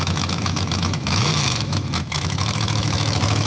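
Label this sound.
car engine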